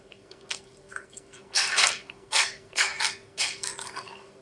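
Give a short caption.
Close-miked chewing of a mouthful of spicy fried rice with raw onion slices: wet crunches in quick clusters, with pauses between. A faint steady hum runs underneath.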